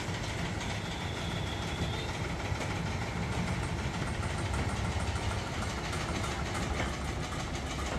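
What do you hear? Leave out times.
Motor-driven 9-inch tobacco (khaini) cutting machine running steadily, its blade chopping dry tobacco leaves in a fast, even rhythm.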